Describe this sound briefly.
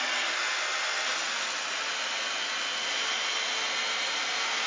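Electric chain mortiser running continuously as its cutting chain plunges into a timber beam. A steady motor whine over a noisy rush, its pitch sagging and recovering several times.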